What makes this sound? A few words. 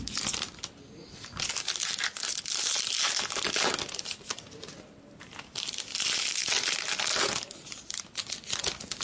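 card pack wrapper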